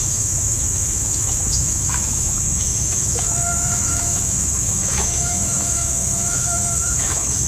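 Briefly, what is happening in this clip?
A steady, high-pitched insect drone, with a few short bird calls and occasional sharp clicks over it.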